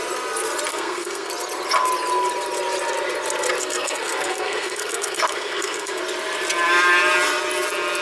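Craft knife blade cutting through a sheet of polystyrene foam, the foam squeaking and creaking in long sliding squeaks as the blade is drawn round, with small crackles and clicks.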